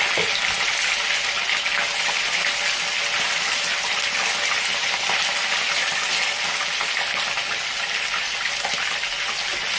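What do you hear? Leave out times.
Pieces of seasoned whiting frying in hot palm and vegetable oil in a frying pan.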